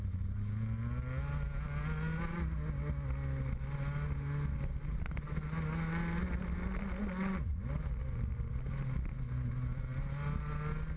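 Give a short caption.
Rotax Max 125cc single-cylinder two-stroke kart engine at racing pace, its pitch climbing as it accelerates and dropping sharply each time the throttle is lifted for a corner, several times over.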